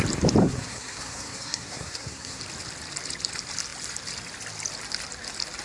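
Public drinking fountain's water jet splashing and trickling into its metal bowl, a steady watery hiss with small spatters. A few low bumps of wind on the microphone in the first second.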